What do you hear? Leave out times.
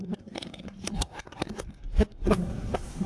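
Car tyre rolling over and crushing objects.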